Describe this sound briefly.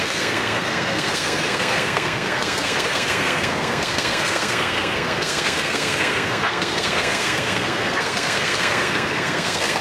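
A long rake of grain hopper wagons rolling past at speed, with the steel wheels clicking over the rail joints.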